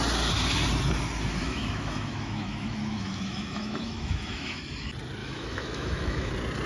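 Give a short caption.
Road vehicles passing close by on a street.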